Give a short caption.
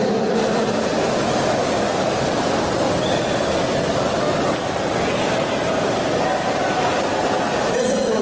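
Steady murmur of indistinct voices from a crowd of spectators in a large hall.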